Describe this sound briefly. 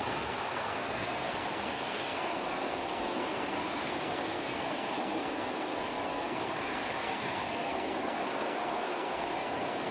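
ET42 twin-section electric freight locomotive approaching and running past with a train of open coal wagons.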